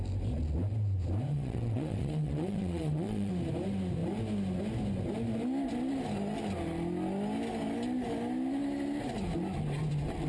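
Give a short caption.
Rally car's engine heard from inside the cockpit.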